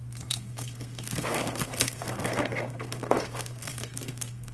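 Plastic wrapping crinkling and rustling as hands rummage through a box of small toys, busiest from about half a second in until near the end.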